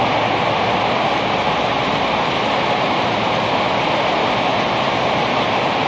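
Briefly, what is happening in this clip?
Heavy thunderstorm rain pouring down, a steady, even hiss.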